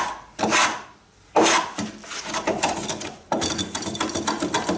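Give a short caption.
A hand tool shaving and scraping the strip ends at the stem of a wooden strip-built kayak model hull, fairing the ends before epoxy.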